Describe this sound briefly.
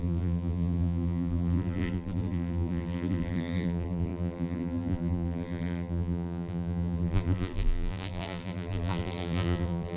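Wind buffeting the microphone in a steady low rumble.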